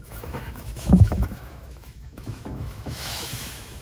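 Hands working a metal Poké Ball tin, pressing its button and gripping the shell while trying to open it: soft handling and rubbing noises, with a short low knock about a second in and a soft hiss near the end.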